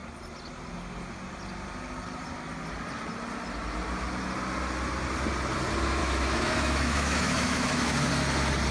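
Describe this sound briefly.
Iveco fire engine's diesel engine pulling away and accelerating, its pitch rising and falling through gear changes.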